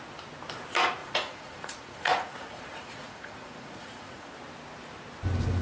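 Irwin Quick-Grip bar clamps being squeezed tight on a Kydex forming press: four sharp clicks from the trigger handles within about a second and a half, starting about a second in.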